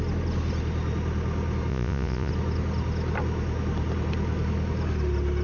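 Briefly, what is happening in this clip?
JCB backhoe loader's diesel engine running steadily.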